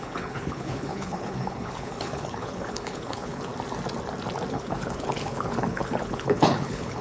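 A large pot of sardine and chicken curry bubbling at a boil while a wooden spoon stirs it, a steady crackling simmer. A short, louder sound comes about six and a half seconds in.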